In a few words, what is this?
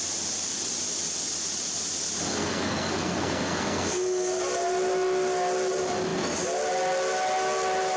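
steam locomotive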